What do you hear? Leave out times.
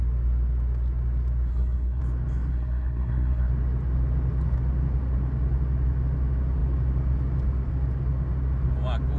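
Steady low rumble of a car's engine and tyres on asphalt, heard from inside the cabin while driving.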